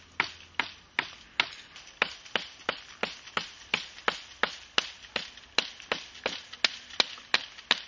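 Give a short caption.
Hafted stone tool chopping into wood.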